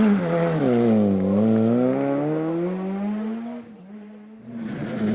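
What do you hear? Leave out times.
Rally cars at full throttle on a tarmac stage: first a Peugeot 206 rally car's engine, its revs climbing and dropping repeatedly with gear changes and lifts as it passes.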